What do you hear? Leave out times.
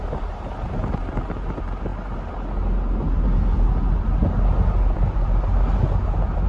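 Wind buffeting the microphone.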